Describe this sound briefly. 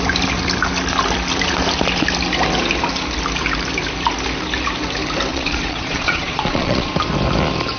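Water trickling and dripping steadily in an aquarium-and-planter setup.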